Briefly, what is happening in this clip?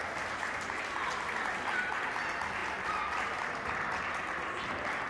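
Audience applauding.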